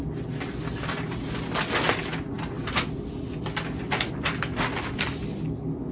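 Cotton fabric pieces and a paper pattern rustling and sliding as they are handled and smoothed flat on a table, in a string of brief swishes from about one to five seconds in, the loudest near the start of them. A steady low hum runs underneath.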